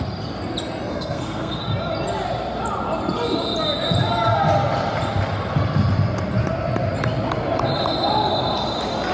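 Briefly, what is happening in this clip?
Basketball bouncing on a hardwood gym floor during play.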